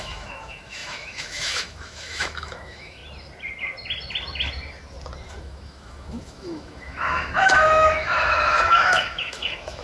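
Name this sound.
rooster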